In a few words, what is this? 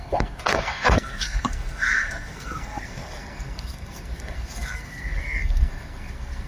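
wooden planks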